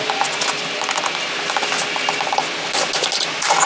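Plastic glue spreader scraping and ticking across a glue-covered pine 2x4, with light, irregular clicks. About three seconds in come several sharp knocks as the spreader is laid on the bench and the boards are handled and knocked together.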